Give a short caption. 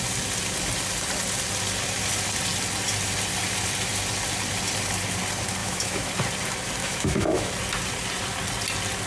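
Strips of meat sizzling in oil in a nonstick frying pan: a steady frying hiss, with metal tongs now and then knocking against the pan as the meat is stirred and turned.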